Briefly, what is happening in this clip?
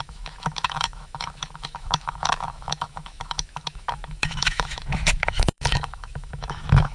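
Ambient clatter of many sharp clicks and knocks over a low steady hum.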